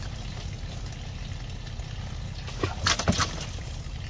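Water trickling and splashing as a caught largemouth bass is handled and let go back into the water, with two short splashy knocks about three seconds in, over a steady low rumble.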